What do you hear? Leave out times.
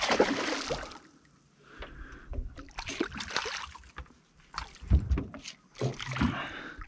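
Irregular bursts of splashing and low knocks in a small boat while a freshly landed barramundi is handled and unhooked.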